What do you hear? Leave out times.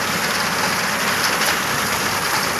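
Tractor engine running steadily under load while its rear-mounted straw-chopping implement cuts through dry standing straw, a loud continuous rushing noise over the engine's low hum.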